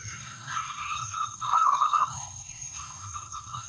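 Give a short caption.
Male zebra dove (perkutut) singing.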